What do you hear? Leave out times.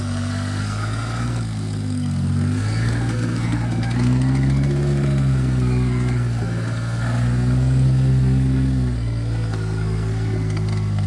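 Four-door Jeep Wrangler's engine revving up and easing off several times as it crawls up a steep, rocky dirt slope.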